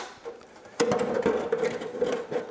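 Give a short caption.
Curved body scissors snipping through a clear polycarbonate RC car body shell in short, irregular cuts as a wheel arch is nibbled out, with the thin plastic rubbing and scraping as it is handled.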